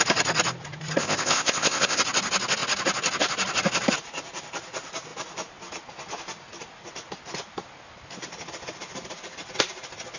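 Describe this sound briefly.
A series of sharp wooden knocks.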